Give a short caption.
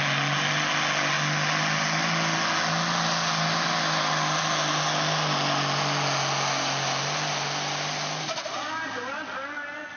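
Light Pro Stock John Deere pulling tractor's turbocharged diesel engine at full throttle, dragging a weight-transfer sled. A low engine note sits under a loud exhaust and turbo roar.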